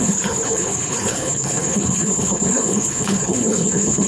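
Wood fire burning with a low crackle, under a steady high trill of insects, likely crickets. One sharp pop from the fire about three seconds in.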